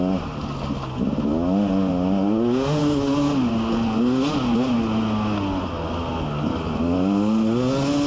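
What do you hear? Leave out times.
Beta 300 RR two-stroke enduro motorcycle engine on the move, its revs climbing and dropping back again and again under changing throttle.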